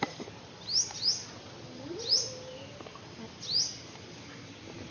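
A small bird calling in short upward-sweeping chirps, four of them a second or so apart, over a steady high-pitched insect drone. A single soft click comes near the start.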